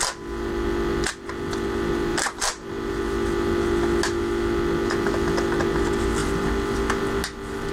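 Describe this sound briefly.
Custom airsoft bullpup carbine fed from KJW KC-02 gas magazines, firing single semi-automatic shots.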